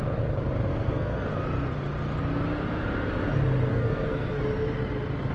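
Honda CG 150's single-cylinder four-stroke engine running at low speed in slow city traffic, a steady low hum that swells briefly a little past the middle, with the sound of nearby trucks and motorcycles around it.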